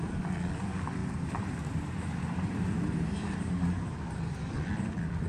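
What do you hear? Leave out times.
Motor vehicle engines running steadily, with a low hum that shifts slightly in pitch.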